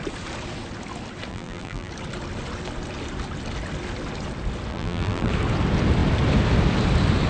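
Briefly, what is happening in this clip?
Outdoor river ambience: wind on the microphone and small waves.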